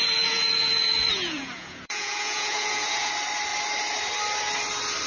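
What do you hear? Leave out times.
Kadonio cordless stick vacuum's motor switching on with a high whine, running steadily.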